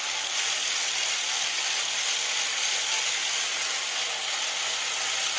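The plastic gear drive of a Tyco US-1 log loading bulldozer accessory running steadily, a continuous whirring, ratcheting gear noise as its drive piece travels along the slot and returns by the 3D-printed automatic reverse retractor.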